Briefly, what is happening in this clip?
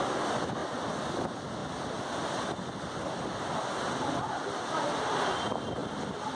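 Heavy rain pouring in strong, gusting wind, with the wind buffeting the microphone.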